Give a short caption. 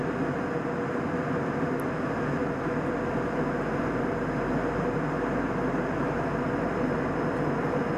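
Steady cabin drone inside a Boeing 737-800 airliner in flight at altitude: engine and airflow noise with a constant low hum and a faint high whine over it.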